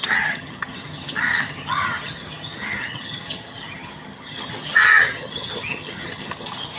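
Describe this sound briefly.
A flock of house crows cawing, short harsh calls from several birds coming at irregular intervals, some in quick runs of two or three.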